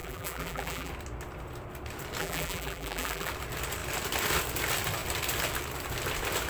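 Plastic parcel packaging crinkling and rustling as it is opened by hand, with many quick crackles that grow louder about halfway through.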